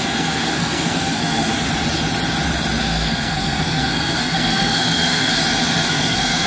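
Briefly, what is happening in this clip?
Large sawmill band saw running steadily as a thick mahogany plank is fed through the blade, a loud continuous machine noise.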